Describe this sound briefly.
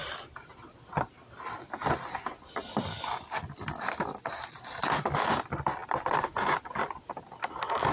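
Cardboard and plastic blister packaging of a Matchbox 5-pack being handled and worked open by hand: scattered clicks, scratches and scrapes.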